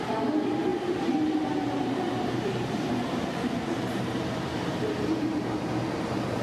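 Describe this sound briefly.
A Kyushu Shinkansen 800 series bullet train pulling into the station platform, a steady rumble of wheels and running gear with a low whine under it.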